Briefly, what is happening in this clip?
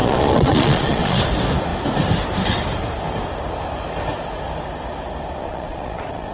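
A train running past on the track, wheels clacking over the rail joints.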